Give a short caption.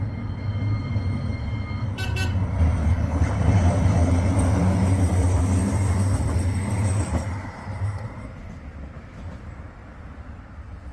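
A CAF Urbos tram passing close by over street noise.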